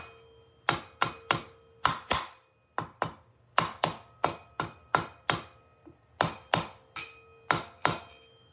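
Rubber mallet tapping a Honda CB350's cam base down onto its locating dowels on the cylinder head, because it would not seat by hand: about twenty sharp taps in quick groups of two to four, each with a short ring, stopping near the end.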